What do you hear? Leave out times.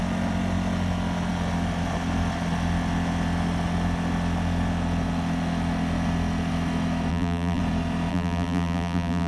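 CFMOTO CFORCE 600 ATV's single-cylinder, liquid-cooled engine running under way, a steady drone.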